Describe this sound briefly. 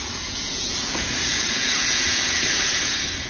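Hand steam iron pressing a fabric sleeve on a tailor's ham.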